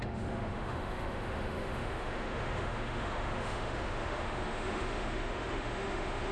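Diesel truck engine running steadily as the truck starts to roll off, heard from inside the cab.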